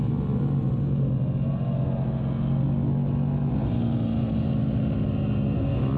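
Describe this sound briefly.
A pack of small motorcycles, Honda Grom minibikes among them, riding close by, their single-cylinder engines revving up and down in pitch over a steady low engine drone.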